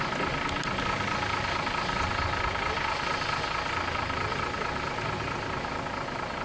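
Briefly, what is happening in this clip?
Diesel engine of a stopped Tata bus idling steadily.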